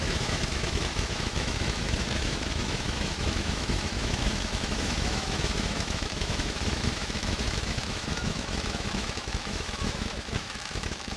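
Hand-held bamboo-tube firework (tezutsu hanabi) spewing a tall fountain of sparks with a dense, steady hiss and rumble that dies down near the end.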